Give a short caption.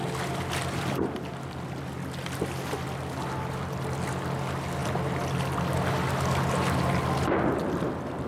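Aerial fireworks shells bursting across the water, about eight sharp bangs at irregular intervals, over a steady low hum.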